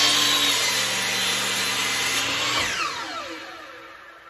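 Sliding compound miter saw running at full speed as its blade is lowered through a log. About three seconds in the motor is switched off and the blade winds down in a falling whine.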